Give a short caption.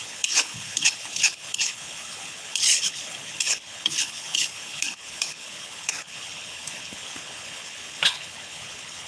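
Squid simmering in coconut milk in a wok, with a steady bubbling sizzle throughout.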